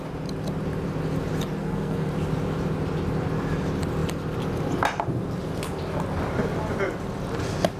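Steady hum of commercial kitchen equipment, with faint scattered clicks of a small knife cutting through a rabbit saddle on a plastic cutting board.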